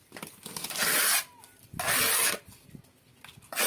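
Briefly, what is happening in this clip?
Steel trowel scraping through wet cement mortar on a concrete slab as the mortar is mixed and scooped.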